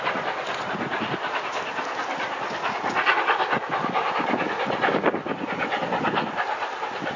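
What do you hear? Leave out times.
Steam locomotive 3642, a NSW C36-class 4-6-0, working a passenger train, its exhaust beating in a fast, steady rhythm.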